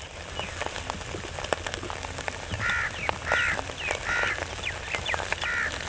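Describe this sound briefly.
Charcoal grill crackling and sizzling as a cream-and-egg mixture is spooned over chicken skewers and drips onto the hot coals.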